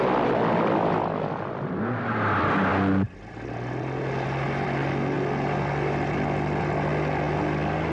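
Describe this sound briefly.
A Range Rover's V8 engine runs hard, with a dense rush of noise from the car crossing rough grass.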